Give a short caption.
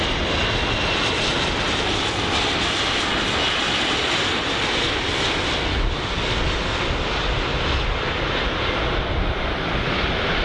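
Airplane's engines on landing approach, passing close.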